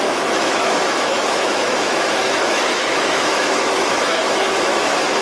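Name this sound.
flowing water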